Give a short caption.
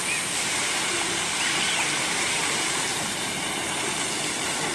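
Rows of lit fountain jets spraying and splashing down onto a lake: a steady rushing hiss of water.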